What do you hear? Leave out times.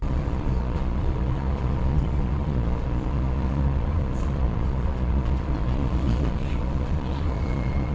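A Taiwan Railways local electric train gives a steady low rumble with rail noise.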